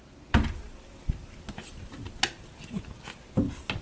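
Two cats play-fighting on carpet against a door: a series of sharp thumps and knocks as bodies and paws hit the floor and door, the loudest about half a second in.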